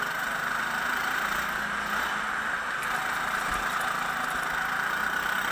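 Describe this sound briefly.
Go-kart's small petrol engine running continuously, heard from on board the kart, its pitch shifting a little as the throttle changes.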